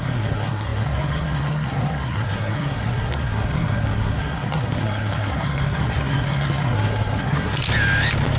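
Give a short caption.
Peterbilt 379's Caterpillar C15 ACERT diesel running steadily.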